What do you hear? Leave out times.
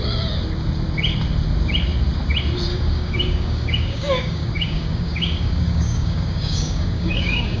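Birds chirping: many short, high chirps repeat in quick, irregular succession over a steady low background hum.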